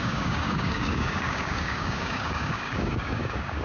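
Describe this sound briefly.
Snowy city street ambience.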